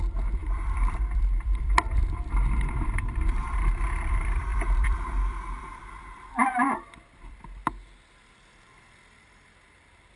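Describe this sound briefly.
Wind buffeting a bike-mounted action camera's microphone, with rolling rumble and occasional clicks and rattles from the ride.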